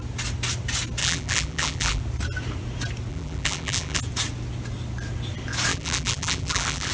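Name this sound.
paintbrush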